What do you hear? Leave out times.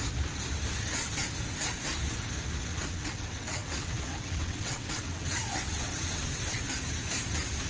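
Freight train of open-top coal wagons rolling steadily past: a continuous rumble of wheels on rail, with frequent short clicks as the wheels run over the rail joints.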